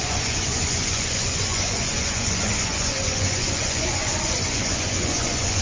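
Steady background hiss with a low hum underneath and faint distant voices; no distinct chewing or bamboo-cracking sounds stand out.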